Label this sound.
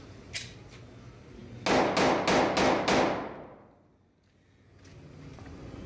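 pistol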